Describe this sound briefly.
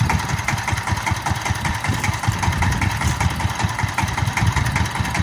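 Single-cylinder diesel engine of a two-wheel power tiller running steadily with an even chugging.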